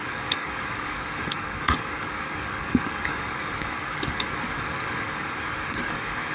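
Scattered computer mouse clicks over faint hiss, the loudest about two seconds in and another about three seconds in.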